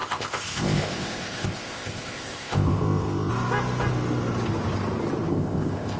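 A Mazda estate car's engine starting with a quick run of pulses, then running steadily as the car pulls away.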